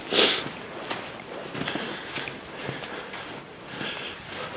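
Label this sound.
breathing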